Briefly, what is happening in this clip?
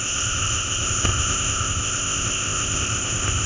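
A dense, steady chorus of calling insects that fills several pitch bands at once, with no breaks.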